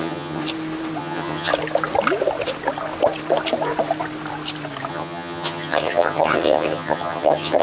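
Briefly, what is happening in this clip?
Water poured from a glass pitcher into a drinking glass in several spells of splashing and gurgling.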